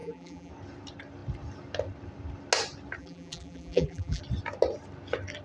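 Hand squeezing and rubbing creamed ghee with water in an aluminium pot, giving irregular wet squelches, drips and small splats, one louder splat near the middle. A faint steady hum lies underneath.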